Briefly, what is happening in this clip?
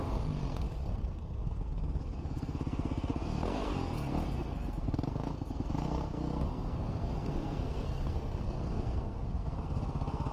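Single-cylinder motorcycle engine running and revving under way, with wind rushing over a helmet camera.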